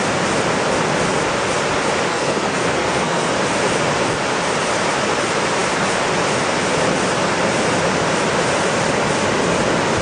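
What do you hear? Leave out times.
Lepreau Falls, a wide stepped waterfall, pouring over rock ledges into a pool: a steady rush of falling water.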